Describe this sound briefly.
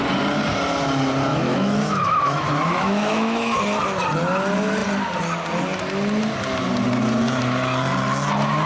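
Car engines revving up and down over and over while cars slide around a roundabout, with tyres squealing and skidding.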